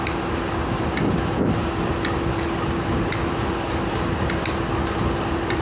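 Diesel locomotive idling: a steady drone with a constant hum, overlaid with scattered light ticks and one short louder swoop about a second in.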